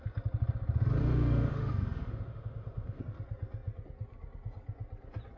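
Yamaha R15 V3's single-cylinder engine running at low speed with a steady pulsing beat. Its revs rise briefly about half a second in, then settle back as the bike rolls slowly through a turn.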